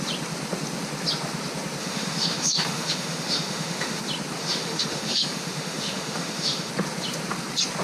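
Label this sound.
rain and birds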